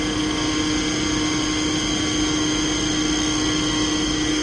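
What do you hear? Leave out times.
HURCO BMC 30/M CNC vertical machining centre's spindle running at a steady speed: a constant high whine over a low hum.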